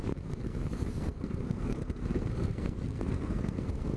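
Yamaha XT 660 Z Ténéré's single-cylinder four-stroke engine running steadily while the motorcycle rides along a gravel road, mixed with the rumble of tyres on gravel and wind noise.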